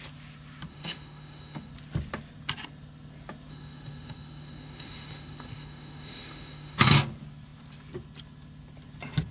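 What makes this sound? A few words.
battery terminal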